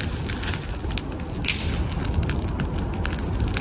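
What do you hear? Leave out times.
Small campfire of damp pine crackling, with sharp, irregular pops and snaps of burning and handled sticks.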